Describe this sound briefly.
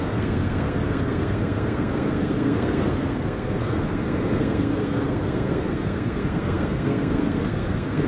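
Motorcycle engine running steadily while riding a gravel track, its pitch wavering slightly with the throttle over a constant rumble of road noise.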